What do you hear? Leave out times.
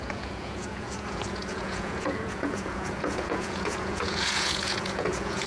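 Carpathian honeybees buzzing steadily around an open hive.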